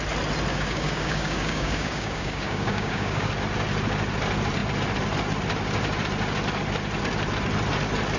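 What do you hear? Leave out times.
1911 Case 36 x 58 inch threshing separator running under load as oat bundles are fed in: a loud, steady mechanical din with a low hum.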